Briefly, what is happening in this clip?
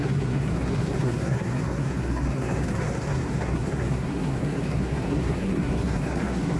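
A 1965 Massey Ferguson 86 combine harvester running steadily under load as it cuts barley: a constant low engine hum blended with the noise of the threshing machinery.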